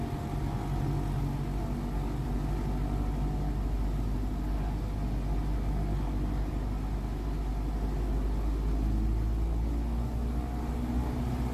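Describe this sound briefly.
Lycoming IO-390 four-cylinder aircraft engine of an RV-14 running up on the ground, heard from inside the cockpit, its revs rising gradually from about 1,300 to about 1,800 rpm. It is being run to warm the oil for an oil change.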